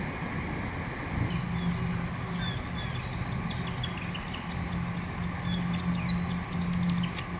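Small birds chirping in short, scattered calls over a steady outdoor background hiss, with a low steady hum coming and going from about one and a half seconds in.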